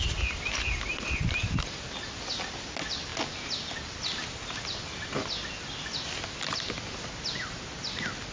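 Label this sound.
knife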